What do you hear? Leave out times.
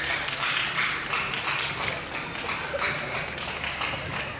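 Audience clapping, a run of many quick separate claps.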